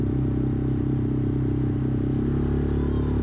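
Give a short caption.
Small outboard motor on an inflatable dinghy catching just after being pull-started and running steadily under way.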